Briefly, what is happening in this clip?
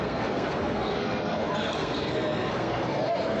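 Frontball rally: the rubber ball knocking against the front wall and floor a few times.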